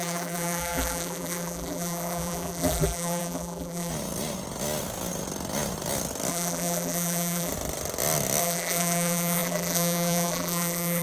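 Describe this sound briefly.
Toyan four-stroke model engine in an RC truck, running and revving up and down with the throttle as the truck drives.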